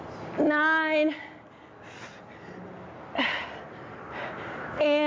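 A woman breathing hard through ab crunches: sharp breathy exhales, and two short effort sounds held on one steady pitch, the first about half a second in and the second right at the end.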